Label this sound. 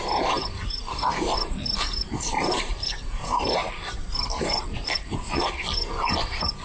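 animal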